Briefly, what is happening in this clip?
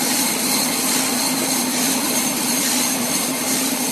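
Sawmill machinery running.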